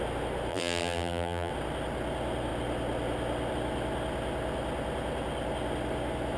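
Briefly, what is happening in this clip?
Cummins N14 diesel in a semi tractor idling after a cold start.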